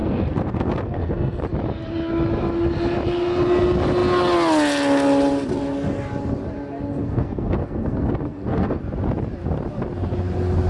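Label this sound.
race car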